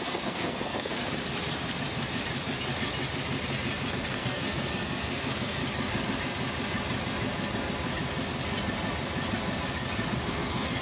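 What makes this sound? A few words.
car engine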